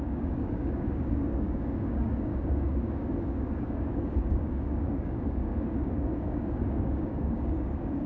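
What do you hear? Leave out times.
Car being driven, a steady low rumble of road and engine noise.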